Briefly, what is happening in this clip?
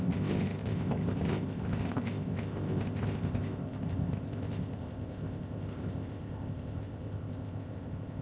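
Inside the cabin of a MAZ-203 low-floor city bus under way: a steady low drone from the engine and tyres.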